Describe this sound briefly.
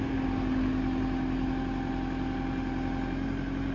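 JCB 3CX backhoe loader's four-cylinder diesel engine running steadily while the backhoe hydraulics are worked, its note dipping and rising slightly as the dig arm moves.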